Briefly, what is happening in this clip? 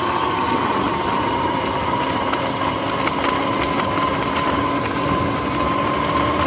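Sur-Ron X electric dirt bike's motor and drivetrain whining under way.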